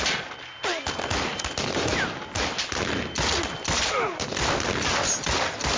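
Gunfire in a firefight: a long run of sharp gunshots from several guns, about three a second at an uneven rhythm, with no pause.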